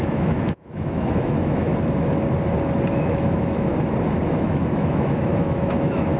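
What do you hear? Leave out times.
Jet airliner cabin noise at a window seat in flight: the steady rush of the engines and the air over the fuselage, with a faint steady hum.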